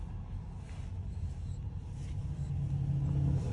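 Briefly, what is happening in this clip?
Steady low rumble of a car's engine and road noise, heard inside the cabin.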